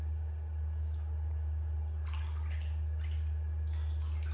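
Light splashing and dripping of bath water in a plastic tub as a baby monkey moves in it, a few small splashes in the second half. A steady low hum runs underneath and is the loudest thing heard.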